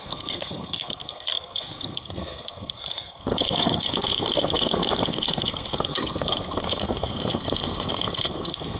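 Mountain bike ridden fast over a dirt trail, heard from a camera mounted on the bike: tyre noise with rattles and knocks over rough ground. About three seconds in it turns abruptly louder and denser, with a steady hiss under the rattling.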